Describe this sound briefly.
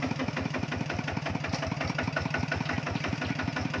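Kubota two-wheel walking tractor's single-cylinder diesel engine chugging steadily as it pulls a loaded straw trailer, each firing stroke heard as an even, rapid beat.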